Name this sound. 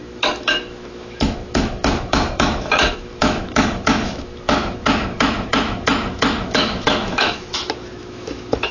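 hammer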